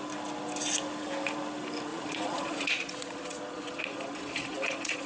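Small metal clicks and scrapes as a coil hammer spring and its stainless-steel 304 cap are pushed back into a CNC-machined chamber housing and the cap is screwed in by hand. The clicks come more often in the second half, over a steady low hum.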